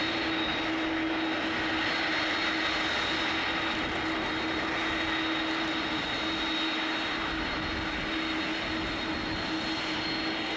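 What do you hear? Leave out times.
McDonnell Douglas MD-11 trijet's jet engines running at taxi power as the aircraft rolls along the taxiway: a steady high whine over a low hum.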